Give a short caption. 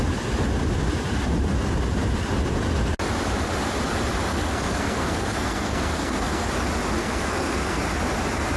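Steady rush of Niagara Falls plunging just below, with a deep rumble.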